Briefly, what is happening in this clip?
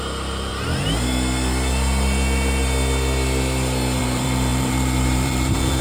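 Milwaukee cordless polisher spinning a foam pad on a plastic headlight lens, its motor whine steady but shifting in pitch several times as the speed and pressure change.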